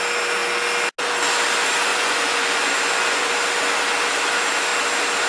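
Steady machinery and ventilation noise in a destroyer's engineering spaces underway: an even, loud rush with a steady hum running through it. It cuts out for an instant about a second in, then resumes unchanged.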